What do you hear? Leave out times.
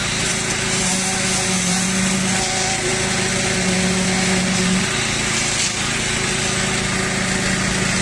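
Motor of a concrete needle vibrator running steadily, its poker worked into freshly poured slab concrete.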